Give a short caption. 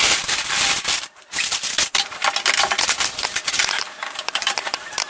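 A mail-order parcel being opened by hand: dense crackling and rustling of the packaging.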